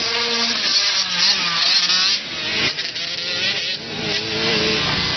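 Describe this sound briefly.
Dirt bike engine revving, its pitch rising and falling with the throttle, over a rushing noise.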